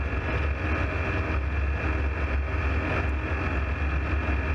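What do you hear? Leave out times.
Ultralight aircraft engine running steadily in flight, heard loud and close from on board the open cockpit.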